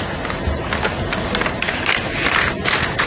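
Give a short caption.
Chinese calligraphy brush stroking across paper.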